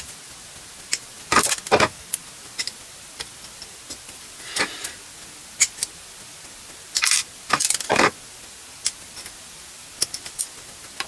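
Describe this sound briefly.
Hobby side cutters snipping parts off a plastic model kit runner.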